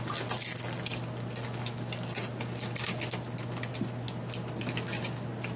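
Crinkling and crackling of a small plastic blind bag being torn open by hand, a run of short sharp crackles that comes and goes.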